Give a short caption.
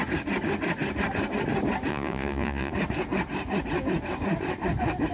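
Hand saw cutting through a thin, dry tree branch in quick back-and-forth strokes.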